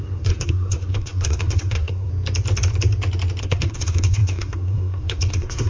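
Computer keyboard typing: a quick, uneven run of keystrokes that starts about half a second in, over a steady low hum.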